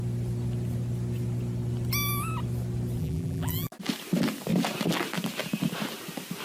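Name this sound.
kitten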